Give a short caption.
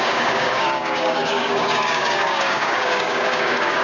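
A pack of NASCAR Cup Series stock cars running at speed, their V8 engine notes falling in pitch one after another as the cars pass.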